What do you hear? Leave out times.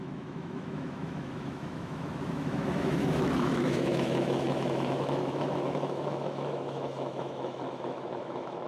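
Ford 351 Cleveland V8 of a 1972 De Tomaso Pantera Group 4 race car running hard.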